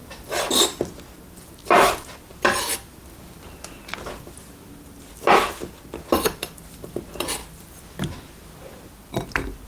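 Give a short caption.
Chef's knife cutting through roasted sweet potato slices on a wooden cutting board.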